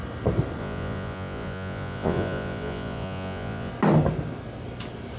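A man drinking from a glass beer bottle: a couple of soft gulps, then one sharp, loud knock about four seconds in, with a fainter click after it.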